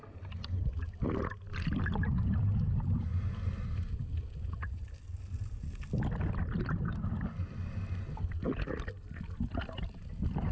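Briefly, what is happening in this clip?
Water rushing and gurgling around an underwater camera as the diver swims, with a constant low rumble and irregular splashy surges.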